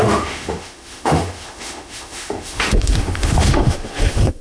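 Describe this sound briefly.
Hard-shell pedal case being handled on a plastic-covered table: scattered knocks and scrapes.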